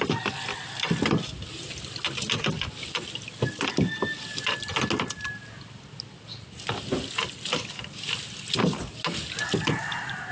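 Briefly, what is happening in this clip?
Irregular sharp clicks and knocks as a fishing net is handled against the side of a wooden outrigger boat.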